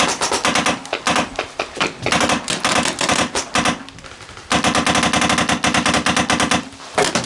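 Paintball markers firing fast strings of shots, several bursts of rapid pops with a short pause about three and a half seconds in.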